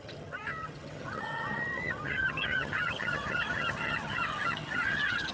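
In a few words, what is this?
bird flock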